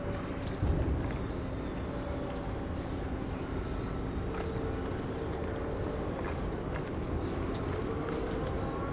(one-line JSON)
{"title": "Berlin, Plänterwald, Spree - Saturday afternoon ambience", "date": "2017-05-06 16:40:00", "description": "place revisited. loading and shunting going on at the concrete factory and the power plant. mics placed near the surface of the water\n(SD702, S502ORTF)", "latitude": "52.49", "longitude": "13.49", "altitude": "23", "timezone": "Europe/Berlin"}